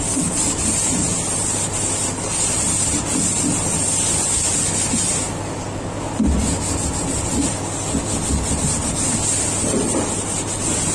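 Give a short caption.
Cloth rubbing over a stainless steel gas stovetop in continuous wiping strokes, taking off cleaner residue.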